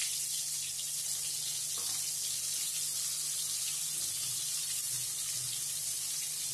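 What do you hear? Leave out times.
Brinjal (eggplant) slices sizzling steadily as they fry in hot oil in a kadai.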